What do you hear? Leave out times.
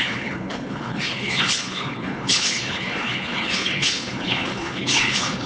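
A flock of budgerigars chattering continuously.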